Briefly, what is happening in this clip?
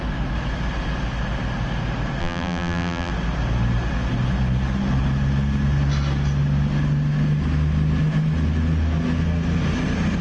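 Virgin Trains Class 221 Super Voyager diesel-electric unit running slowly into the platform and past.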